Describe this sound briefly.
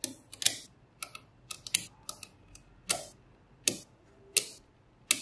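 Small neodymium magnet balls clicking sharply as they are snapped one by one onto a magnet-ball model.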